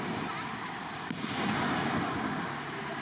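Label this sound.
fireworks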